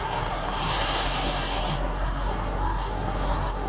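Breath drawn through a firefighter's self-contained breathing apparatus face mask: the regulator gives a hiss of air lasting about a second, starting near the start, over a steady low rumble.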